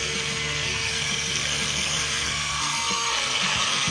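Small DC motors of a homemade drilling rig whirring, with steady clicking from the gearing, as the drill bit spins and is fed up toward a wooden block.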